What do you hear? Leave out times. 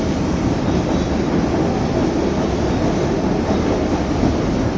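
CTA Blue Line rapid-transit car running at speed, heard from inside: a steady low rumble of wheels on the track.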